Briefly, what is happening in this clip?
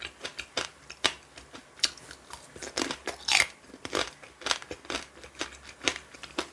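Tanghulu being bitten and chewed: the hard candied-sugar shell on the fruit cracking and crunching in many quick, irregular bites.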